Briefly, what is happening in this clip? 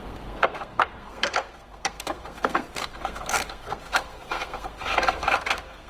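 Hand ratchet clicking in quick runs as nuts are undone.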